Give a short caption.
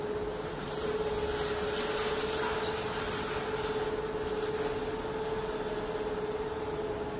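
Steel rebar mill machinery: a steady hum under a noisy factory din, with scattered clanks and rattles of scrap metal.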